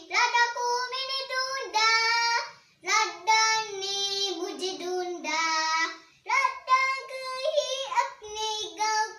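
A young girl singing unaccompanied, in phrases of long held notes with short breaks between them.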